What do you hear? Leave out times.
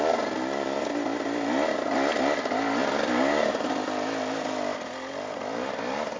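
KTM 300 XC-W two-stroke single-cylinder dirt bike climbing a steep hill, its engine revving up and down again and again as the throttle is worked.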